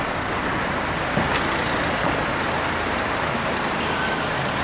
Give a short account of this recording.
Fullmoon on Istanbul, passing through a small quiet street, the sounds remain mainly behind the walls.